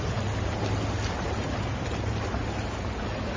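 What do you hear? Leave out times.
Shallow stream water rushing and splashing steadily around a person wading through it and sweeping a scoop net.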